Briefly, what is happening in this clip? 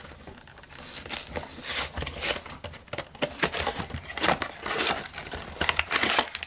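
Hands opening a cardboard Vinylmation blind box.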